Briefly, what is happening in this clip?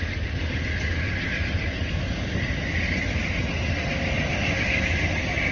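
Amtrak Amfleet passenger coaches rolling past close by: a steady rumble of steel wheels on the rails with a hiss above it.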